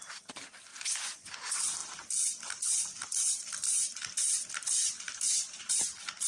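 Hand-held trigger spray bottle squirted over and over, about twice a second, each squeeze a short hiss of water mist, misting an African grey parrot's feathers.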